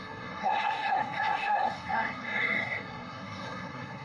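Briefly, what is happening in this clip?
A man's Albanian funeral lament (vajtim), cried out loud in two bursts of short wailed phrases, each syllable rising and falling in pitch. A steady low hum runs underneath.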